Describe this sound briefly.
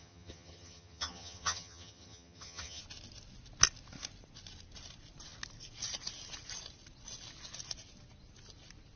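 Hands mixing raw fish pieces with turmeric and salt in a metal pan, a wet rubbing and shuffling with occasional sharp knocks of pieces against the pan.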